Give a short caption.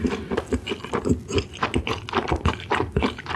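Close-miked chewing and crunching of crispy fried food, with crisp bites and wet chewing going on steadily.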